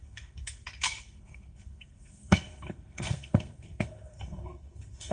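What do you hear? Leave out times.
Irregular metal clinks and knocks from a Bervin BMB-A1932 steel TV wall bracket being handled, its arms folded and swung and its parts set down on a wooden desk.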